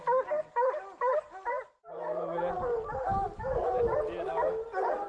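Kenneled hounds barking in a rapid run of repeated barks. After a short break about one and a half seconds in, a denser, overlapping chorus of barks and bawls follows, with some low thumps.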